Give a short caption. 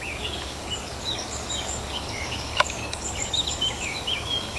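Several small birds singing and calling over one another, with quick chirps, short trills and rising and falling whistles, over a steady low rumble.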